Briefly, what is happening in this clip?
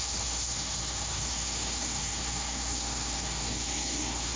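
Compressed-air paint spray gun hissing steadily as paint is sprayed, over a steady hum.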